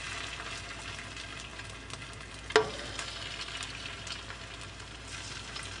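Shrimp sizzling and crackling in hot olive oil in a frying pan as they are added one by one, with a sharp knock about three seconds in.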